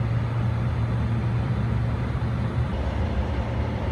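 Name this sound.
machine hum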